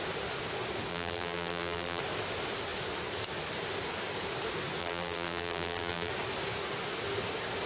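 Steady rushing of fast-flowing river water below the falls, an even hiss with no let-up. A single short click about three and a half seconds in.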